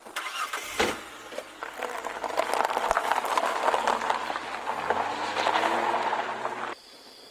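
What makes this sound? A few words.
car engine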